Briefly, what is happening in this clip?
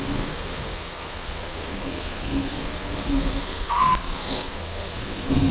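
Night insects, crickets, trilling steadily.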